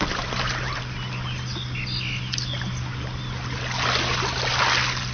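Water splashing and sloshing around a capsized sea kayak as the paddler rolls it back upright with a Greenland paddle, with a louder rush of water about four seconds in as he comes up. A steady low hum runs underneath.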